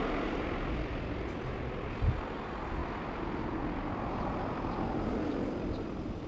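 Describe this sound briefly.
Road traffic on a city street: cars passing one after another, each swelling and fading, over a steady background rumble.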